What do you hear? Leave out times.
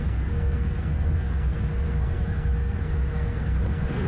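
Cabin noise of a Boeing 787-9 taxiing.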